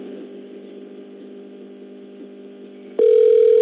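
Telephone line audio between calls as the number is redialled: a quiet steady line hum. About three seconds in, a loud single steady phone tone cuts in and holds.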